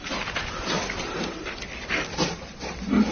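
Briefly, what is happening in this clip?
A pig grunting softly a few times as it moves about.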